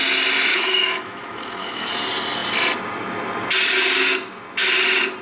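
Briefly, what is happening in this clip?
Wood lathe turning a wooden blank while a hand-held turning tool cuts into the spinning wood.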